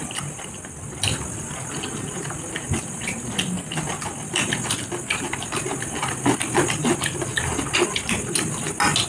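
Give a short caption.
Two people eating by hand, with close chewing and lip-smacking as they work through mughlai paratha and ghugni. Fingers tear the fried paratha and tap and scrape on steel plates, giving many small clicks.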